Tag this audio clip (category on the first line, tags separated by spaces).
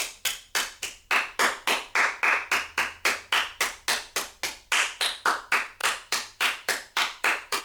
Sound effects > Human sounds and actions
Applaud Applauding Applause AV2 clap clapping FR-AV2 individual indoor NT5 person Rode solo Solo-crowd Tascam XY